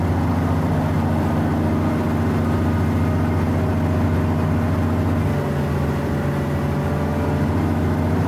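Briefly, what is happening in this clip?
Motorboat engine running steadily while towing, over a constant rush of wind and water.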